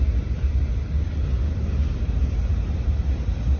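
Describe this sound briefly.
Norfolk Southern freight train's open-top hopper cars rolling past, a steady low rumble of wheels on the rails.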